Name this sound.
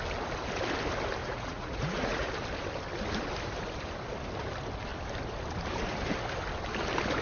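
stream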